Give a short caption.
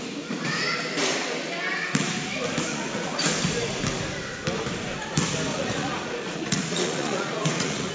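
Handballs bouncing on a sports-hall floor again and again, over a constant hubbub of many voices chatting, all carried by the reverberant hall.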